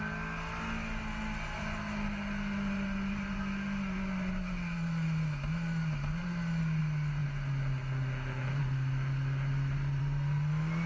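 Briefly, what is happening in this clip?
BMW S1000RR inline-four racing motorcycle with an Akrapovic exhaust, heard from on board at race pace: the engine holds fairly steady revs through a long corner.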